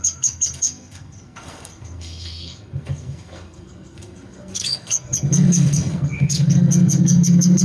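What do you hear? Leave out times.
Velvet-fronted nuthatch calling: about seven short bursts, each a fast trill of high, thin notes.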